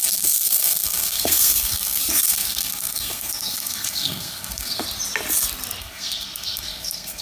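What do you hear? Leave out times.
Egg and shredded cabbage and carrot sizzling in a nonstick electric pan, with a few light knocks of a wooden spatula against the pan.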